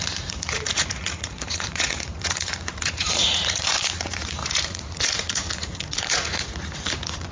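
Foil Match Attax trading-card pack being torn open and crinkled by hand, in irregular crackling rustles with sharp tears about three and a half, five and six seconds in.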